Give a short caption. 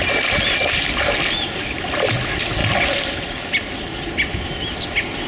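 Small birds chirping in scattered short notes over faint, steady outdoor background noise.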